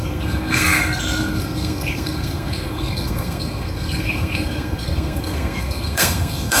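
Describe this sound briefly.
Indian palm squirrel's chipping call.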